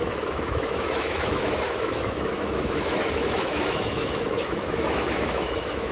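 Standing rainwater swishing steadily as a long-handled floor wiper pushes it across wet terrace tiles.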